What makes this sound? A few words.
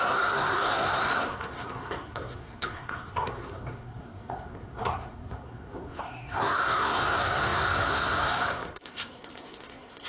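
cordless drill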